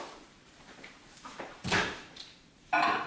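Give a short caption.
Microwave oven being loaded: a few knocks and clunks as its door is opened and shut.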